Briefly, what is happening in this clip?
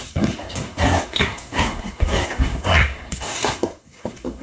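Pet dog whimpering on and off close to the microphone, among many short clicks and knocks.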